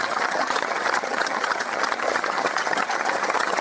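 A large crowd applauding: dense, steady clapping.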